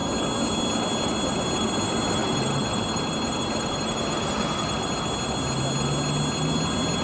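2TE116K diesel locomotive hauling a freight train past at low speed: a steady rumble of the diesel engine and rolling train, with a steady high squeal held throughout.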